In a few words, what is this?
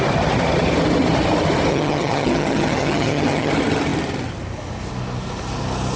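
vehicle engine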